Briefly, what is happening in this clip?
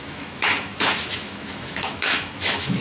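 Tarot deck being shuffled in the hands.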